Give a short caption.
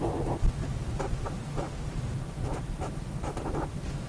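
Felt-tip marker nib scratching across grid paper in quick short strokes as letters are written by hand.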